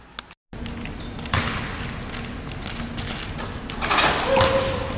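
Basketball dunk attempt in a gym: a sharp thud about one and a half seconds in, then a louder slam at the rim around four and a half seconds in, over a steady hum from the hall.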